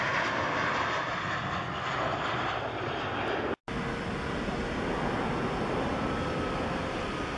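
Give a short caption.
Boeing E-4B's four General Electric CF6 turbofan engines running at taxi power: a steady jet rumble and hiss with whining tones that slowly shift in pitch.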